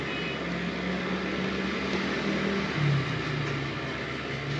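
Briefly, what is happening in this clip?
Steady low rumbling background noise.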